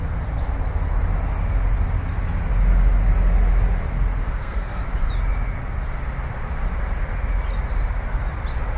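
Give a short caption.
Steady low outdoor rumble with a hiss, without a clear rhythm.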